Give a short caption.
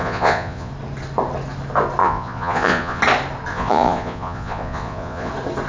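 Kelpie-mix dog chewing raw beef tail and chicken from its bowl, crunching through bone in irregular sharp cracks and crackles.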